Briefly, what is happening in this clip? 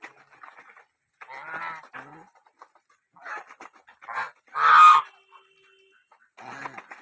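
Domestic geese honking in short, irregular bursts of calls while feeding together from a bowl of grain, with brief lulls between.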